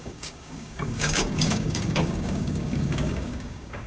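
Vintage Otis elevator doors sliding open: a clunk about a second in, then a rumbling slide with rattles that fades near the end.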